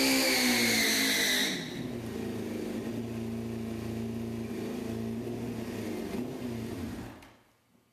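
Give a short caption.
Kawasaki ZZR600's inline-four engine revving in a stationary burnout.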